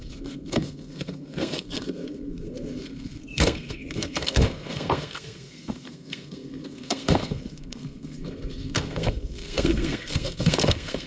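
A cardboard shipping box being opened and unpacked by hand: rustling and scraping cardboard broken by several sharp knocks and thumps.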